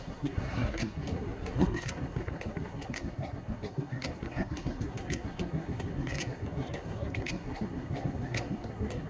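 A small engine running at a steady speed, its fast, even firing beat unbroken, with scattered sharp clicks over it.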